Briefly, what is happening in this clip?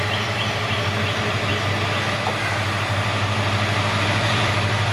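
EMD WDP4 diesel locomotives working in multiple, their two-stroke engines running with a deep steady drone that grows louder as the train approaches.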